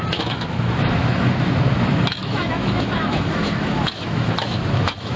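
Pad thai being stir-fried in a wok: a metal spatula clinks and scrapes against the pan in quick, irregular knocks over a steady sizzling hiss.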